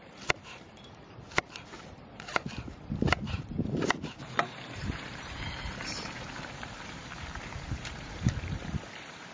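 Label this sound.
frying pan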